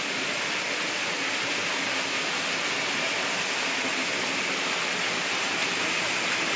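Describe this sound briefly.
Small waterfall and rocky stream rushing steadily, growing gradually louder.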